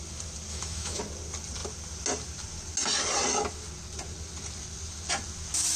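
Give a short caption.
A flat spatula scraping and knocking in a non-stick frying pan as minced prawn with onion is stirred and fried: a few sharp knocks among short scrapes.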